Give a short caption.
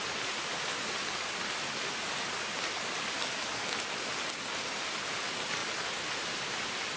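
Steady rain falling on wet forest leaves, an even hiss with scattered single drops ticking through it.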